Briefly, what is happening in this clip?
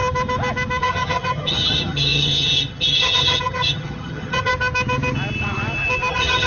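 Vehicle horns honking over a shouting crowd.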